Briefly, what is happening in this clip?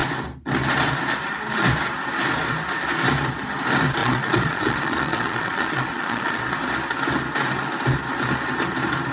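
Electric countertop blender grinding a tiger nut mixture.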